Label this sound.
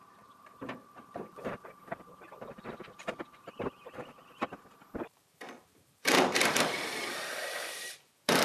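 cordless drill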